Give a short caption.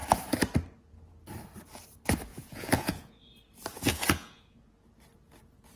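A spatula knocking and scraping against a large stainless steel mixing bowl of batter as flour is added and stirred in, in several short bursts of taps and clicks.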